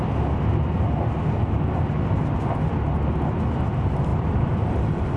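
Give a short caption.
Steady running noise of a passenger train, heard from inside the carriage.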